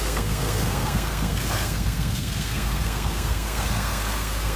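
Steady rushing hiss of a burning delivery van being doused with a fire hose, over a continuous low rumble.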